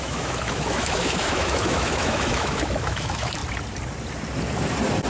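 Shallow water rushing and lapping over shore rocks, a steady wash that swells a little about a second in, with some wind on the microphone.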